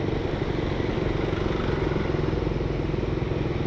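Motorcycle engine running at a steady pace while riding, heard from on the bike, with a steady rush of road and wind noise.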